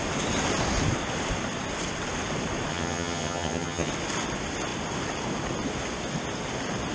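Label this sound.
river rapids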